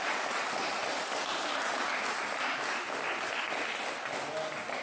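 Applause: many hands clapping in a steady patter that thins out near the end.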